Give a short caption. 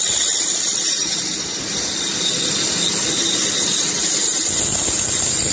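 Pégas fine-cut band saw slicing a thin butterfly-shaped piece off a profiled wooden block, the blade cutting with a steady high-pitched squeal and hiss.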